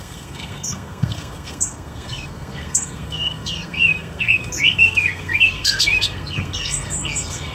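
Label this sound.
birds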